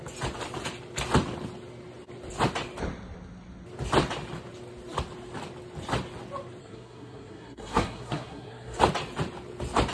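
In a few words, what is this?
trampoline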